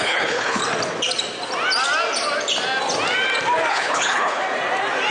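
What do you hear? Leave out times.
Live basketball gym sound: many overlapping voices of the crowd and players echoing in a large hall, with a basketball bouncing on the hardwood floor from time to time.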